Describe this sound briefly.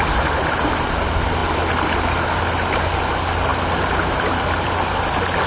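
Steady rush of fast-flowing floodwater mixed with a low rumble.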